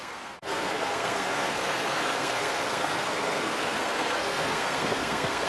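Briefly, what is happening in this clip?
Steady rushing noise aboard a ship under way: water past the hull and wind, with a faint steady hum underneath.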